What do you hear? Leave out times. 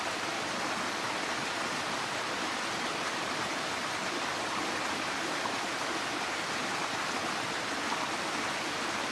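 Small woodland waterfall cascading over rocks into a creek: water running and splashing at a steady level, with no other sound standing out.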